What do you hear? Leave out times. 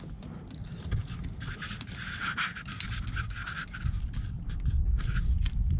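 Rubbing and scraping close to the microphone as a climber moves on rock, with scattered sharp clicks and knocks throughout.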